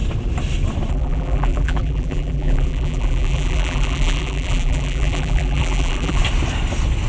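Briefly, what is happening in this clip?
Passenger train running, heard from inside the carriage: a steady low rumble of the wheels on the track, with a few faint clicks scattered through it.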